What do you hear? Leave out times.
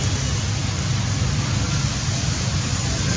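Steady outdoor background noise with a low rumble and an even hiss, unchanging throughout.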